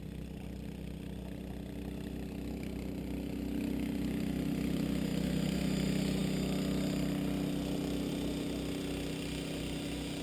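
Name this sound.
engine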